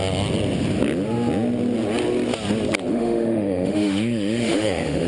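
Motocross bike engines revving at close range, their pitch rising and falling again and again, with one sharp knock about three seconds in.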